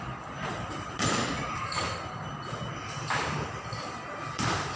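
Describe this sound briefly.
Boxing gloves punching a hanging heavy bag: about six dull smacks at irregular intervals, the last two in quick succession like a jab-straight pair.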